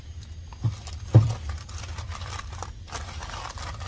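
Packing paper and a plastic mailer rustling and crinkling as a parcel is unwrapped by hand, with two dull thumps about a second in over a steady low hum.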